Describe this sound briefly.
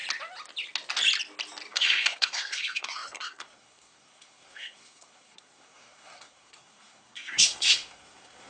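Budgerigar chattering and warbling, a dense run of rapid chirps, clicks and squawks, the courtship warble of a budgie flirting with its mate.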